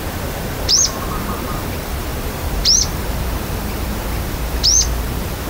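Sunbird calling: three short, high chirps, each rising and then falling in pitch, evenly spaced about two seconds apart.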